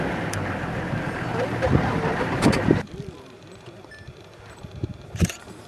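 Vehicle engine running with a steady low hum, which stops abruptly about three seconds in. After that it is much quieter, with one sharp knock near the end.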